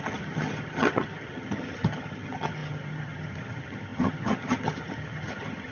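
Hands handling and turning a cardboard product box: scattered taps and knocks of fingers and box, the loudest about half a second in and again near the end.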